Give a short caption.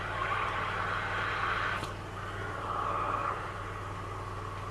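Hydro-jetting drain cleaner running steadily, a constant pump hum under the hiss of the high-pressure water jet as the jetting hose is pushed into a blocked floor-trap drain line, where it is hard to get through. A few sharp knocks, the last two the loudest.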